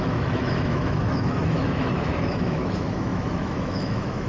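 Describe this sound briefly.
Boeing 787 airliner's twin jet engines climbing out after takeoff, the engine noise steadily fading as the plane draws away.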